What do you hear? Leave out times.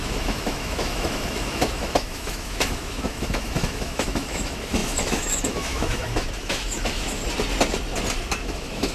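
Pakistan Express passenger coach running along the track, heard from its open doorway: a steady rolling rush with wheels clacking over rail joints.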